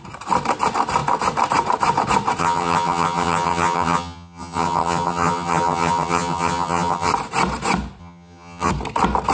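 Carrot being grated on a metal box grater: quick, repeated rasping strokes against the grater's cutting holes, broken by two short pauses.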